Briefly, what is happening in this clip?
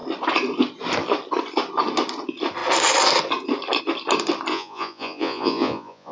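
Close-miked chewing and crunching of deep-fried breadcrumb-crusted croquettes.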